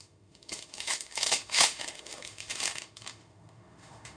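Foil wrapper of a Score football trading card pack being torn open and crinkled. It makes a run of sharp crackles, loudest about two seconds in, that die down after about three seconds.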